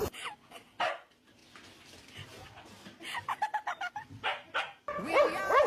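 Dog yipping: a few faint short yelps, then from about five seconds in a louder quick run of short high yips.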